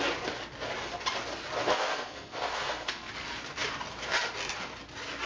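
Inflated 260 latex modelling balloons rubbing and squeaking against each other as they are twisted into a loop and worked into a woven balloon sculpture, in a string of scratchy swells.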